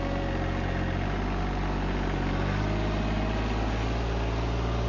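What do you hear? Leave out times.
RK24 subcompact tractor's 24-horsepower diesel engine running under load as its front loader bucket scrapes up sod and dirt, with a higher whine that rises and falls.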